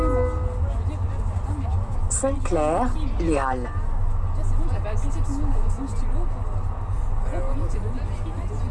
Agn s at work Les Halles RadioFreeRobots